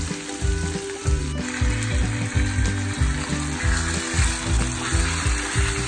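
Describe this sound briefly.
Sliced onions frying and sizzling in a stainless steel pan, stirred with a wooden spoon that clicks and scrapes against the pan.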